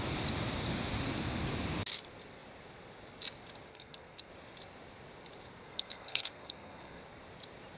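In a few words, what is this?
carabiner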